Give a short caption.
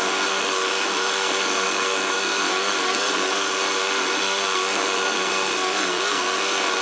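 Small hydraulic log splitter running steadily, its motor and pump giving a constant hum.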